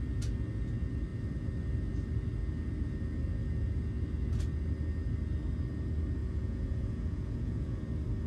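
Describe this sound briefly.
Steady cabin noise of a Boeing 737-800 jet airliner climbing after takeoff: a low rumble and rush of air with a constant hum, heard from inside the cabin.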